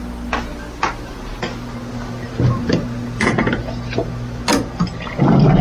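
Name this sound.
footsteps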